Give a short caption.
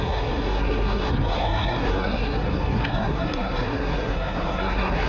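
Wind buffeting the microphone over small waves washing at the water's edge.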